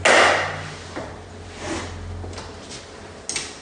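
A sharp, loud knock of an aluminium walker against the tile floor, ringing briefly, as a person grips it to stand up; a lighter knock follows near the end.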